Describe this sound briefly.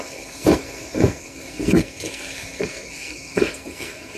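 Heavy wool pile rugs being handled and flipped over on a stack of other rugs: scattered soft thumps and knocks.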